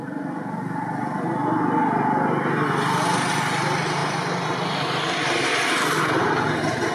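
A motor vehicle passing by: a steady rush of engine and tyre noise that builds over the first two seconds and is loudest about six seconds in.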